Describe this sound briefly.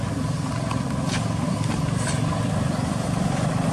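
A motor vehicle passing on the road.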